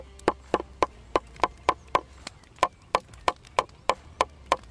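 A hatchet pounding a nail into a pine wood plank: a steady run of sharp strikes, about four a second, each with a short metallic ring, with a brief pause about halfway through.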